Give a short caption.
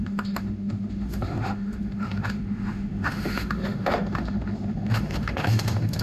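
Toy-car blister pack being cut open with a utility knife and the plastic blister pried off the cardboard card: scattered sharp clicks, scrapes and crinkles of plastic and card. A steady low hum runs underneath.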